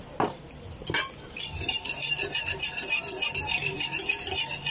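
Wire whisk beating a creamy milk mixture in a glass bowl. Two sharp clinks of the whisk on the glass come in the first second or so. Then the wires click against the bowl rapidly and steadily, several times a second.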